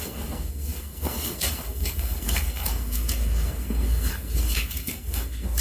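Bare footsteps on a foam mattress and the floor: soft thuds and rustles with scattered small clicks, over a low steady rumble that grows louder near the end.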